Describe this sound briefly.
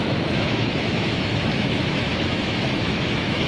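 River rapids.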